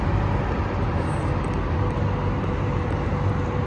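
Steady low rumble of night-time city ambience, with a faint steady hum running through it.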